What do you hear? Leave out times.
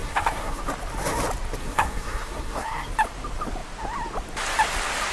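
Guinea pig squeaking in a run of short, high chirps over a low rumble.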